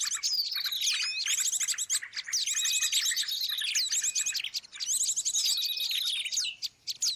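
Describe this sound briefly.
Bird-lure recording of small songbirds calling.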